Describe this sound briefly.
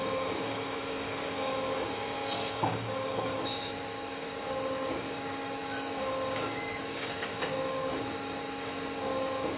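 CNC turning centre machining a spinning metal part: a steady mechanical whine made of several held tones, with a regular pulsing in it, as drill and turning tools cut.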